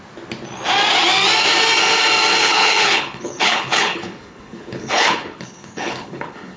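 Cordless drill-driver running steadily for about two seconds, driving a screw through a metal bracket into chipboard, then stopping abruptly; several short sharp clicks follow.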